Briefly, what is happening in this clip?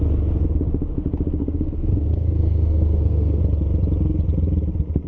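KTM 390 Adventure's single-cylinder engine running steadily as the bike rolls along slowly and slows to a crawl.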